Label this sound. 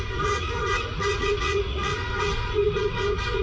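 car horn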